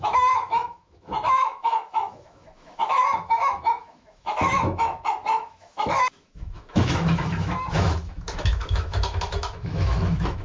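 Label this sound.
tractor engine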